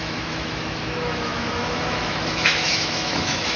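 Hitachi Zaxis 350 high-reach demolition excavator's diesel engine running steadily under hydraulic load while its crusher jaws work the concrete, with a short sharp crunch about two-thirds of the way through. The engine note sags slightly near the end.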